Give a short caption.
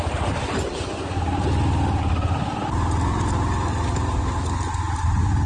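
Motorcycle engine running under throttle at a small stream crossing.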